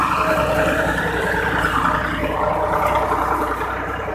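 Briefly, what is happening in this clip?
Small electric motor and gearbox of a homemade toy tractor whirring steadily as it drives along.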